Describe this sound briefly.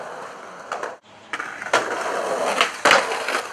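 Skateboard wheels rolling on concrete and asphalt, broken by sharp clacks of tail pops and landings, in several separate takes.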